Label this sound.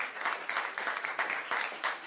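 applause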